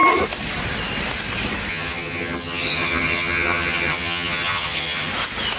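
A single drawn-out high-pitched animal squeal, rising and then falling, about three seconds in. Under it is forest ambience with a steady high insect drone.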